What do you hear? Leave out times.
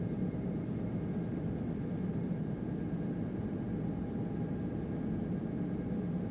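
Passenger ferry under way: the engines make a steady, even drone with a few faint held whining tones, over the rush of water along the hull.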